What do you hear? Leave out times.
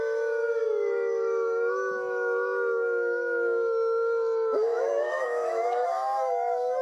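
A small pack of wolves howling in chorus.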